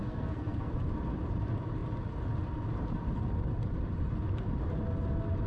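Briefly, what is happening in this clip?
Wind rushing over the microphone of a camera mounted on a bicycle riding at about 29 km/h, with tyre and road noise.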